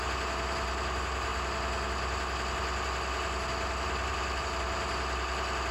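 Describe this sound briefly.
A MaxxForce DT turbo-diesel in an International 7300 work truck idling steadily: an even low rumble with a faint steady whine above it.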